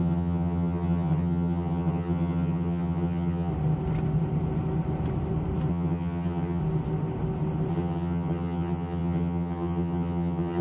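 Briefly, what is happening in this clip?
Airbus A320 cabin noise during taxi: a steady drone from the jet engines at idle.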